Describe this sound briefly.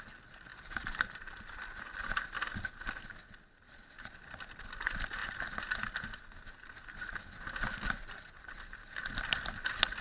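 Full-suspension mountain bike descending a rough, rocky trail: tyres crunching over loose stones, with the bike rattling and knocking irregularly over the rocks.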